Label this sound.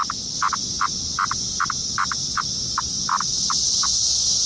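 cicada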